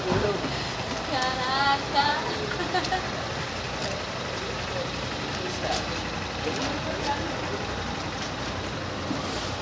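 Steady street noise, a low rumble under a hiss, with scattered voices of bystanders.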